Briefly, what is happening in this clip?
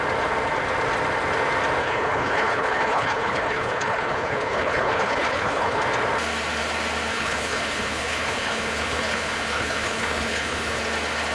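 A tractor-powered grain threshing machine running steadily while threshing grain into sacks, the tractor engine and the thresher's machinery making one continuous mechanical noise. Its tone shifts abruptly a few times.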